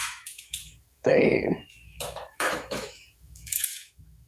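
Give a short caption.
Nickel-plated .357 revolver dry-firing on empty chambers.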